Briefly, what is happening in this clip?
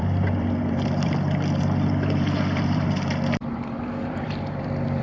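Steady low motor hum over water slapping and splashing against a hull, with wind on the microphone.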